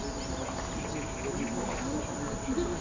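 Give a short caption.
Steady, high-pitched chirring of an insect chorus, with faint distant voices murmuring beneath it.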